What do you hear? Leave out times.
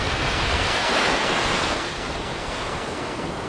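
Sea surf breaking and washing up a sandy beach.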